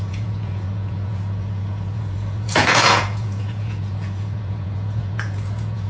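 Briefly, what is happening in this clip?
Kitchen utensils and dishes being handled, with scattered clinks and knocks.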